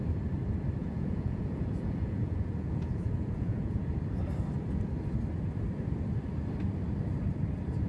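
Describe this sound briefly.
Steady low rumble of engine and airflow noise heard inside the cabin of an Airbus A321 airliner during final approach and landing, with a faint steady whine above it.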